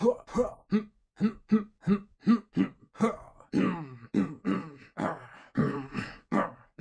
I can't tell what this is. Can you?
Sound effects > Human sounds and actions
voice grunts
Recording of myself making typical "arena shooter" grunting sounds, mildly processed, mono only.
groan, grunt, hurt, moan, ouch, ow, pain